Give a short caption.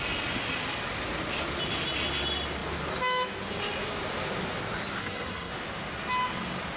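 Congested road traffic: the engines of idling and creeping buses, vans and cars, with car horns honking.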